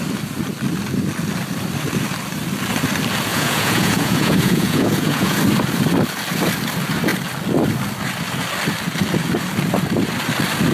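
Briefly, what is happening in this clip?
Wind buffeting the microphone of a camera carried by a moving skier, with the hiss of skis sliding over snow.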